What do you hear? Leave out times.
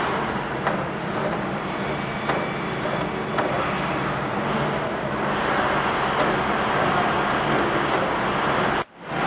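Automatic radial component insertion machine running.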